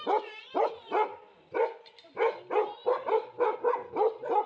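Bhotiya dogs barking in a fast, steady run of short barks, about three a second: guard barking at night.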